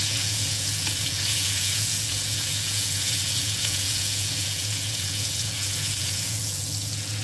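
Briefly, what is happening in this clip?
Minute steak frying in a hot pan: a steady sizzle with a few faint clicks, over a steady low hum.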